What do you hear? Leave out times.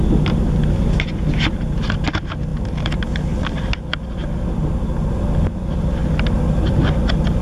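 Transport for Wales Class 158 diesel multiple unit heard from inside the carriage while under way: the steady rumble and drone of its underfloor diesel engine and wheels on the rails, with short clicks and knocks here and there.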